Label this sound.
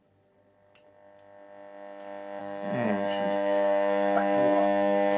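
valve radio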